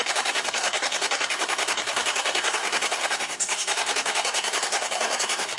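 Spirit box sweeping through radio stations: a rapid, steady chopping of radio static, about ten pulses a second, with a brief break about three and a half seconds in.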